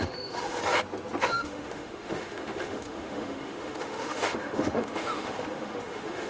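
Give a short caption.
Game-drive vehicle's engine running steadily at low revs as it creeps along a dirt track, with a handful of short knocks and clicks scattered through it.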